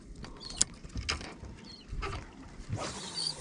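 Irregular clicks and knocks of fishing tackle being handled on a boat, the sharpest about half a second in, over a low rumble. A steady hiss comes in about two and a half seconds in.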